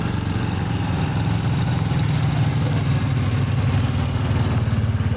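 An engine running steadily and loudly, with a fast, even low pulsing.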